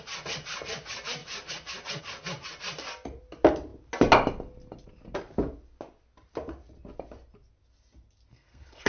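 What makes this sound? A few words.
saw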